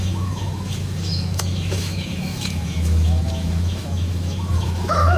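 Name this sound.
rooster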